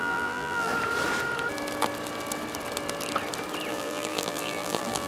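Electric motor of a travel trailer's retractable power awning whining steadily as the awning rolls in, with a few light clicks from the arms; the whine steps up in pitch about two seconds in.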